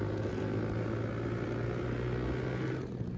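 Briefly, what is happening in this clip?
Yamaha R15's single-cylinder engine through an aftermarket silencer, ridden at speed with the pitch rising and falling through throttle and gear changes.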